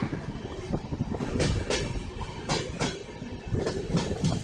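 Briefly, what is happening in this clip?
Passenger train running on the ghat line.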